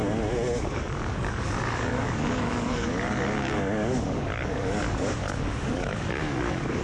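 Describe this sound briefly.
Motocross bike engines revving hard, their pitch rising and falling constantly as the riders work the throttle, several engines overlapping, loud and continuous.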